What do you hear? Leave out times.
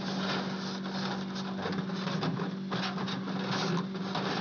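Quail eggs being rolled and turned by hand across a wire-mesh hardware-cloth tray: a busy clatter of small shells clicking against each other and scraping on the mesh. A steady low hum runs underneath.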